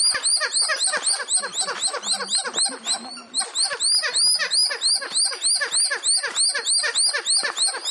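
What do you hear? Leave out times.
Monkeys calling loudly.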